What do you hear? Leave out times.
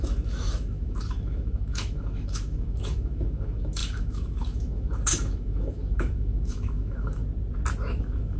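A person chewing a hand-eaten meal of rice, pork chop and eggplant close to the microphone: many short wet clicks and smacks of the mouth over a steady low hum, with one louder click late on.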